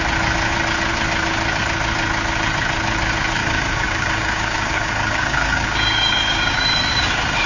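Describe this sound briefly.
Forklift engine running steadily while the forklift loads a heavy machine.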